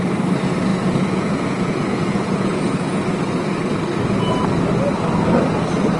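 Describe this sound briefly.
Steady ambient background noise with a low, constant hum.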